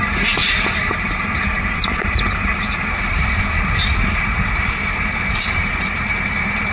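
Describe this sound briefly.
Vultures feeding at a carcass. The background is faint and steady.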